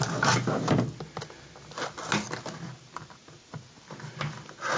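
A multitool's knife blade slitting the seal of a small cardboard box. Irregular scraping and rustle of the cardboard, with a few sharp clicks as the box and tool are handled.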